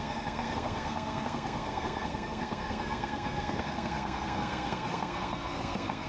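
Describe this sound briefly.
Tomos Targa moped's small two-stroke engine running under way, its note shifting as the throttle opens and closes.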